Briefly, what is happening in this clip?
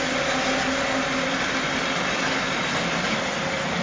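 ÖBB class 1144 electric locomotive passing along the track.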